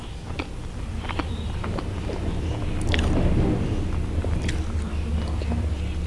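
Close-miked eating: a mouthful of makki ki roti with sarson ka saag being bitten and chewed, with small wet mouth clicks, loudest about halfway through. A steady low hum runs underneath.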